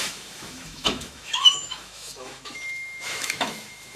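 Soft scattered knocks and rustling in a small room as a door or cupboard is opened and someone moves about handling things.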